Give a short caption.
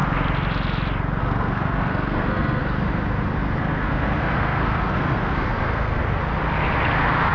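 Steady low rumble of a car on the move, engine and road noise.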